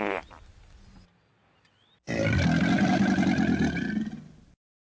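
A large animal calling twice: a short call right at the start, then a longer, louder call of about two and a half seconds beginning about two seconds in, which cuts off abruptly.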